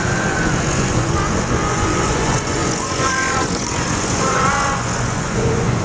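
Motorbike engines and wind rushing on the microphone while riding among dense motorbike traffic, with a few brief pitched sounds rising above the rumble.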